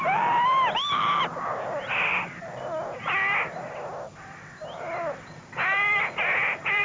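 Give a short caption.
Crows cawing: a run of short, harsh caws that rise and fall in pitch, following one another closely and overlapping.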